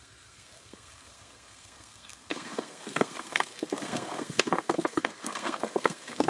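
Hands mixing a large heap of raw mutton pieces coated in ground spice paste, giving irregular wet squelching and slapping that starts about two and a half seconds in and goes on densely.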